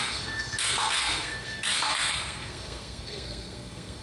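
Table tennis ball clicking off the bats and table in a short rally, about five sharp hits in the first two and a half seconds, some in quick pairs of bounce and stroke, then the ball stops.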